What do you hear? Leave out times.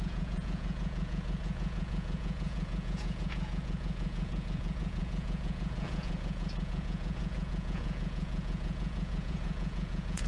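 Work truck's engine idling with a steady low, even throb. A few sharp knocks and clatters stand out over it.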